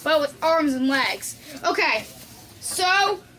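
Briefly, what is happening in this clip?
Only speech: a child talking in short phrases with brief pauses.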